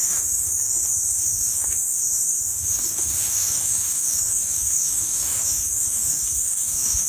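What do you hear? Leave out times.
Steady high-pitched insect chorus.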